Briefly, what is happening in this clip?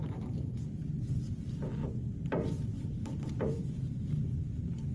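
A few scattered light clicks and taps from handling the lift cylinder's metal piston and a small pick tool while a seal is worked onto it.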